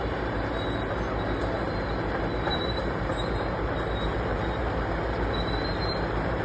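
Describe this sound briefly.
Bulldozer's diesel engine running steadily with a low pulsing rumble as it tows freight cars along the track, while a thin high-pitched wheel squeal from the cars comes and goes.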